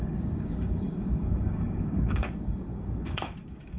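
Two sharp clicks about a second apart as a crow's beak strikes the stainless steel food bowl while it pecks at dry food, over a steady low rumble.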